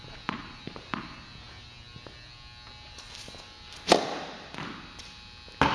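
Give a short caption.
Tennis balls bouncing and being struck on an indoor court, each impact sharp with an echoing tail: a run of evenly spaced bounces.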